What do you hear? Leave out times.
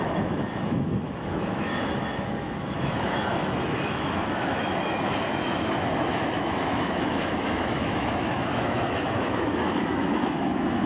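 Embraer ERJ-145 regional jet's twin rear-mounted Rolls-Royce AE3007 turbofans, spooling up to takeoff power for the takeoff roll and climb-out.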